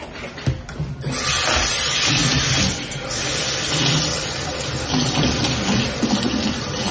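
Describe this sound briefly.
Kitchen faucet running into a sink.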